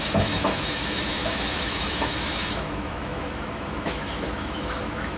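Electric food steamer hissing steadily, then cutting off suddenly about two and a half seconds in, with a single knock about half a second in.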